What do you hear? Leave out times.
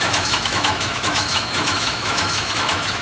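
DP-AW-1200E chicken-cage mesh welding machine running automatically, with a rapid run of knocks and clatter over steady machine noise.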